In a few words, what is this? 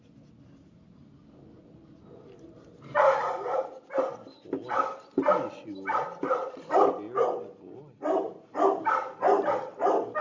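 dog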